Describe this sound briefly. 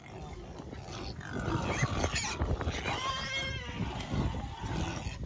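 Pigs grunting and squealing while they compete for thrown bread.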